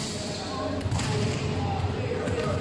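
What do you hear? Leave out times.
A volleyball being struck and bouncing on a sports-hall court, sharp slaps that ring on in the large hall.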